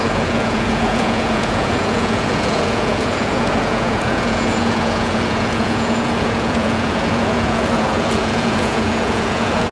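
Busy open-air crowd ambience of pilgrims circling the Kaaba: steady rushing background noise with a constant low hum and faint, indistinct voices. The sound cuts out for an instant near the end.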